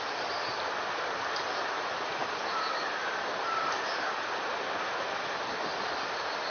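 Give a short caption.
Birds calling over a steady outdoor hiss.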